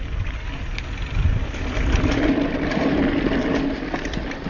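Mountain bike rolling down a dirt singletrack: wind buffeting the microphone, tyres running over dirt and loose stones with scattered clicks and rattles, and a steady buzz from about one and a half seconds in until near the end.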